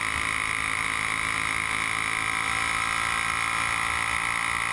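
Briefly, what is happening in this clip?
Briggs & Stratton Raptor flathead kart engine running hard at high revs under racing load, heard onboard. Its pitch dips slightly and climbs back a few times as the kart goes through the turns of the oval.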